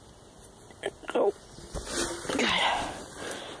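Short strained grunts and breathy exhales from a person prying open a stiff carpeted floor hatch on a boat, with a small click about a second in.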